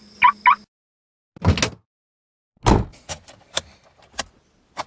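Car remote-lock chirp, two short beeps as the key fob button is pressed, then a rustle and a car door shutting with a thud about three seconds in. A few sharp clicks and jingling keys follow.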